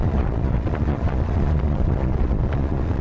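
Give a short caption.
Suzuki GSX-R1000R's inline-four engine running steadily while the bike is ridden, under heavy wind noise on the microphone.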